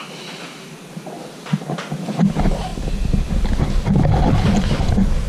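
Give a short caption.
A Cavalier King Charles Spaniel scrambling about on a bed.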